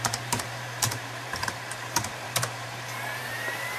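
Typing a password on a PowerBook G4 laptop keyboard: about ten irregular, soft key clicks over the first two and a half seconds, then stopping. A low, steady hum runs underneath.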